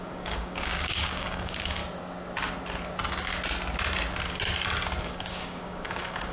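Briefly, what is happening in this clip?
Typing on a computer keyboard: irregular runs of key clicks as a line of text is entered.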